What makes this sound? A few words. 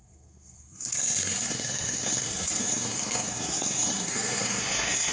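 engine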